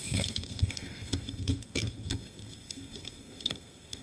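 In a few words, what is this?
rubber band loom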